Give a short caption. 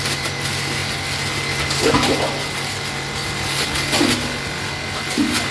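Steady electric hum of a well's jet water pump motor running, with light crackling of a plastic bag being handled.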